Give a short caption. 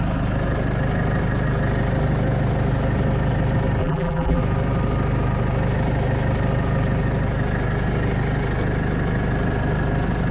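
Snowplow vehicle's engine running steadily at an even speed, with no change in pitch or level.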